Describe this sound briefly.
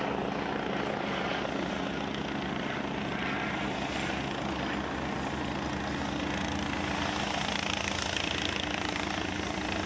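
Military helicopter hovering low: a steady, loud rotor and engine drone with a faint high whine above it.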